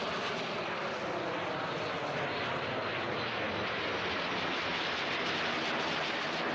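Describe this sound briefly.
Eurofighter Typhoon's twin EJ200 jet engines running as the fighter rolls along the runway after touching down, a loud steady jet noise.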